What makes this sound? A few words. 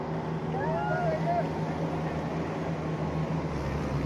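tractor engine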